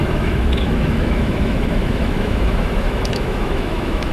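Passenger train coaches rolling past on the track: a steady rumble of wheels on rails.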